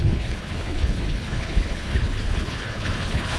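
Wind rumbling over the microphone of a camera carried on a moving bicycle, with a steady rushing hiss underneath.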